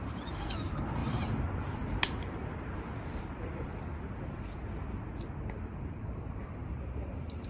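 Crickets trilling in a steady high tone over a low background rumble, with one sharp click about two seconds in.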